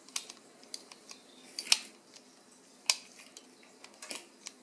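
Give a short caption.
Ragdoll kittens eating from a dish on a tile floor.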